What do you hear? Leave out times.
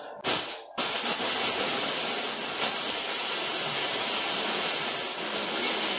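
AWT MIG-100 handheld flux-core welder arc welding quarter-inch steel plate, running maxed out on a single continuous pass. After a couple of short clicks.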